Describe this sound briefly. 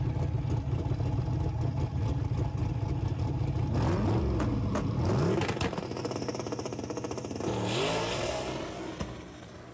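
Twin-turbocharged manual-gearbox car making a full-throttle drag-strip pass.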